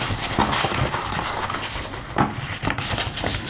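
Cardstock being folded and pressed by hand on a wooden tabletop: steady rustling and rubbing of paper, with a few sharp taps, the loudest about two seconds in.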